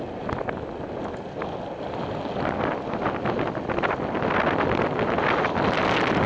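Wind buffeting a cycling camera's microphone while riding, with frequent small knocks and rattles from the bike over the road surface. The rushing grows louder towards the end, then eases slightly.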